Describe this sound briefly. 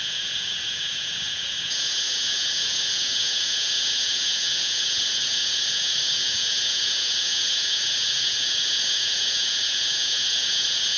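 Steady, high-pitched chorus of jungle insects.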